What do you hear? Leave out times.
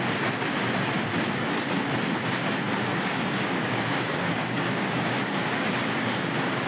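Heavy hailstorm: a loud, steady, dense rattle of hailstones pelting the ground and foliage, mixed with strong wind through the trees.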